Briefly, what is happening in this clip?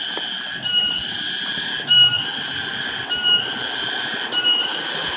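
Cicadas (tongeret) calling.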